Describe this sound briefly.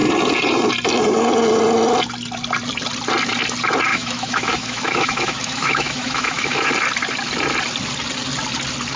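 1986 American Standard Cadet toilet flushing.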